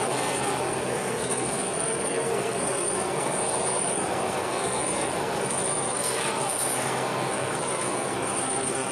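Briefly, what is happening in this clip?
Interior sound of a MAN NL323F low-floor city bus driving slowly: the diesel drivetrain runs steadily with a constant low hum and a thin high whine over road noise. A few brief clicks or rattles are heard along the way.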